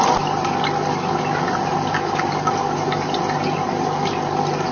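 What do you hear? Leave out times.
Aquarium water bubbling and trickling with small drip-like ticks, over a steady pump hum.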